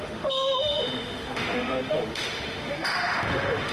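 A basketball bouncing a few times on the wooden court floor, each bounce echoing in the hall, with a short high squeak early on and players' voices calling.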